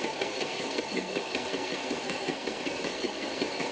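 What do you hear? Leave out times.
Treadmill running under a jogger: a steady motor whine with her feet striking the moving belt in a quick, even rhythm.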